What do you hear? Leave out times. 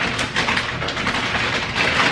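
Plastic packaging and bags crinkling and rustling continuously, full of small crackles, as groceries are handled.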